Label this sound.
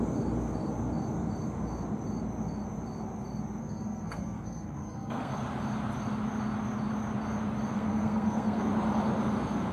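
road traffic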